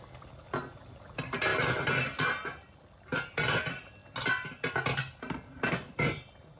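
Stainless steel cookware clinking and clattering: several clusters of metal knocks and rattles, some ringing briefly, that stop shortly before the end.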